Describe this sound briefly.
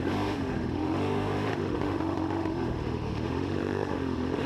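Rebuilt ATV's engine running as the quad is ridden.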